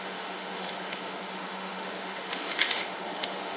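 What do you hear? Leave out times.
Scattered light clicks and taps of hand tools being set down and handled against a hard plastic mower console, about eight in all, over a steady low hum.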